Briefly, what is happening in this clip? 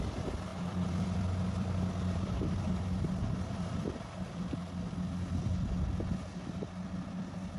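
Tracked rice combine harvester running while it cuts and threshes rice.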